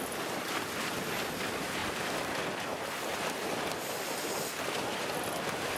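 Steady wind rushing across the microphone on open water, over the wash of choppy waves.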